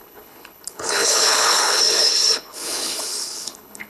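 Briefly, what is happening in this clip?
A man's loud breathy mouth noises made while miming eating.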